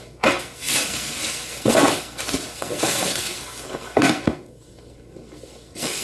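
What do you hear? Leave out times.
Groceries being handled: irregular bursts of rustling and crinkling packaging, with a few sharp knocks as items are moved and set down.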